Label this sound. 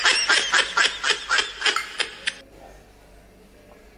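laughter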